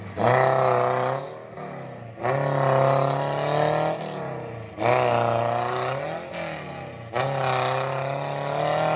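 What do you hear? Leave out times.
Small four-wheel-drive jeep's engine revved hard over and over.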